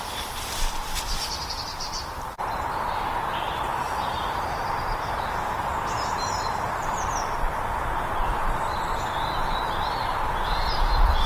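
Woodland background with birds calling, then near the end a single sharp crack: a silenced Reximex Pretensis .22 PCP air rifle firing.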